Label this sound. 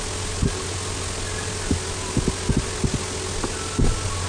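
thuds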